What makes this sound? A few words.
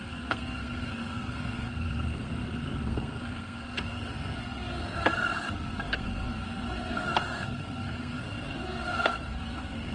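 machine motor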